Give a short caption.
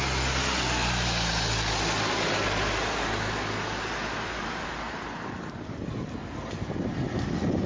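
Street traffic sounds.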